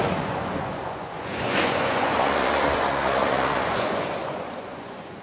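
Outdoor background noise: a steady rush that swells about one and a half seconds in, then fades out toward the end.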